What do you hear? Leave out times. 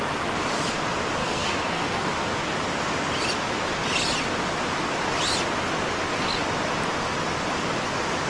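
Mountain stream rushing steadily, an even hiss of moving water.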